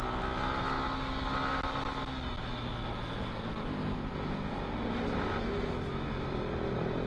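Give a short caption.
Underbone motorcycle engine of about 150 cc running under way, its pitch repeatedly climbing and dropping as the rider accelerates and changes gear.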